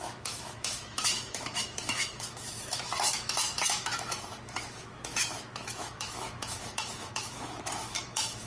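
Light clinks and scrapes of kitchen utensils and dishes being handled: an irregular string of small sharp ticks, a few each second, over a faint steady low hum.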